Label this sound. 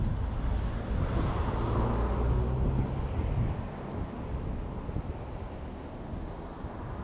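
vehicle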